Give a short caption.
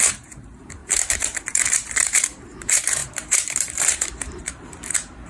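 Yulong V2 Magnetic stickerless speedcube being solved by hand.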